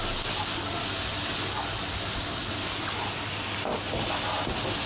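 Diced bacon and onions sizzling in fat in a frying pan as the pan is shaken, with sliced potatoes frying in oil in a second pan: a steady sizzle. A single knock near four seconds in as the pan is set back on the hob.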